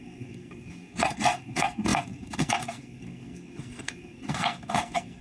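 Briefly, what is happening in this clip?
Kitchen knife chopping an onion on a wooden cutting board.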